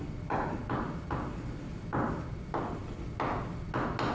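Chalk knocking and stroking on a blackboard as a diagram is drawn: about eight short, sharp taps at irregular intervals.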